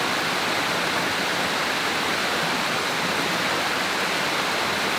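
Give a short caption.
Waterfall: water cascading and splashing over rocks in a steady, unbroken rush.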